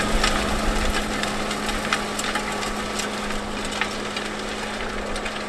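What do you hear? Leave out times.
Case IH 245 tractor running under load while pulling a tillage disc, heard from outside.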